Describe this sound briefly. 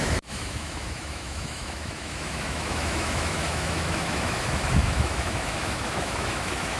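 Muddy floodwater rushing, first across a flooded street as a car drives through it, splashing, with a few low thumps.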